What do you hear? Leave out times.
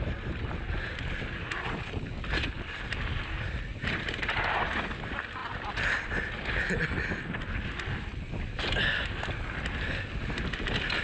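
Mountain bike riding fast down a dirt trail: wind buffeting the microphone over the crunch of knobby tyres on dirt, with frequent knocks and rattles as the bike goes over bumps.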